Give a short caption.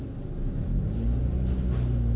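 Low rumble of a car heard from inside its cabin, with a few short knocks.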